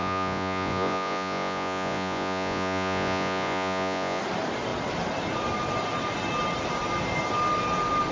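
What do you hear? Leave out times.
Steady city street traffic noise heard while cycling.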